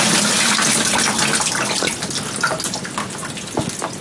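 Rainwater pouring out of the end of a flexible foil dryer vent duct and splashing into a plastic bin, heaviest in the first second and then thinning to a trickle and scattered drips. The water has got into the vent duct, which the owners believe is from a leak in the roof vent.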